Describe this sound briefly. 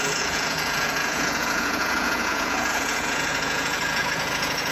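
Small engine running a belt-driven grinding mill, the CX-1000 chaff cutter's grinder, milling wheat into flour.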